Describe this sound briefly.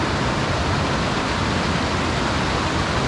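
Mountain stream rushing over rocks, a steady even rush of water.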